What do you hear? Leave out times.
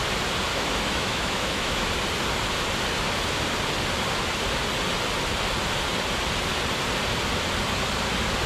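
Steady rush of falling water, an even hiss with no change in level.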